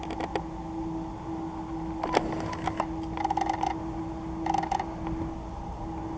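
Creaking and clicking handling noise from the camera as it pans, in several short bursts, over a steady low hum.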